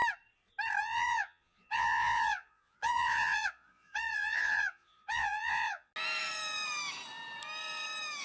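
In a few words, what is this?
animal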